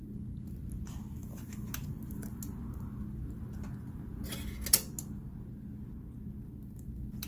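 A ladle scoops thick bean batter and pours it into a banana-leaf wrap, with scattered light clicks and one sharp knock about five seconds in, over a steady low hum.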